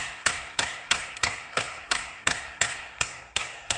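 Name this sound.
hammer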